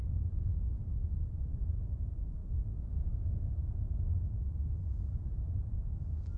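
Deep, uneven low rumble of a Boeing 777-300 airliner approaching in the distance on final approach, with no higher engine whine over it. A faint click comes about six seconds in.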